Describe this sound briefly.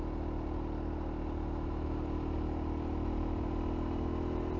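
F.B Mondial Pagani 300 motorcycle engine running at a moderate road speed.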